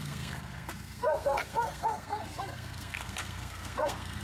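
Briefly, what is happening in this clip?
A dog giving short, high yips.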